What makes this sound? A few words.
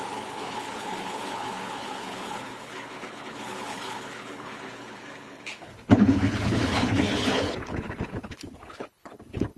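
router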